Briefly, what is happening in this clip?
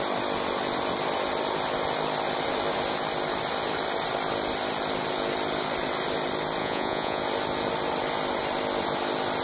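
M134 minigun firing continuously, its shots coming so fast that they run together into one steady, unbroken drone that never changes.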